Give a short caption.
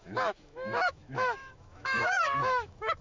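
A flock of Canada geese honking, many short calls overlapping one another.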